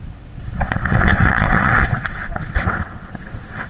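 Rustling and a rapid clatter of small knocks from a handheld camera being moved and handled, starting about a second in and dying away near the end.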